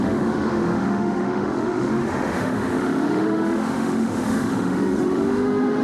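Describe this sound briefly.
Several BriSCA F1 stock cars' V8 engines racing together, their pitch rising and falling over and over as the cars accelerate down the straights and lift off into the turns.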